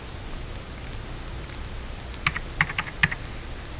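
A short run of computer keyboard keystrokes, about two and a half seconds in, entering a dimension value. A steady low hum runs underneath.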